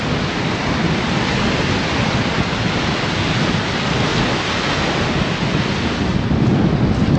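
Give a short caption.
Strong wind buffeting the microphone over the wash of small waves on a sandy shore.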